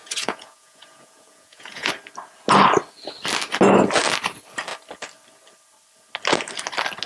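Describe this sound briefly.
HX50 hand swage tool crimping a stainless steel swage terminal onto balustrade wire.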